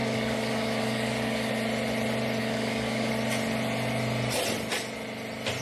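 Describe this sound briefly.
Hydraulic rag baler's power unit (electric motor driving the hydraulic pump) running steadily with a hum of several fixed pitches.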